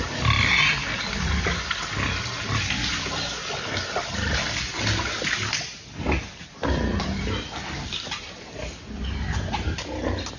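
Pigs grunting in their pens.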